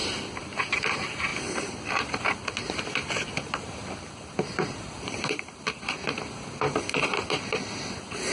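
Light clicks and taps from hands handling a plastic drill-bit case and the steel bits and nut drivers seated in it. Many short, sharp clicks come at irregular intervals.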